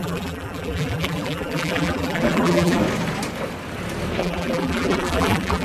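1954 Land Rover Series 1 engine running as the vehicle pulls away and drives past on a dirt track, with rattles and crunching from the tyres and body.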